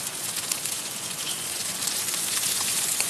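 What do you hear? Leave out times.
Marbled beef steak sizzling in oil in a frying pan over a camping gas stove: a steady hiss with frequent small crackling pops.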